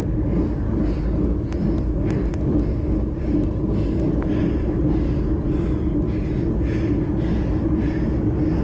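Steady wind and road rumble on the microphone of a camera riding on a moving road bicycle, with a faint hiss that comes and goes about twice a second.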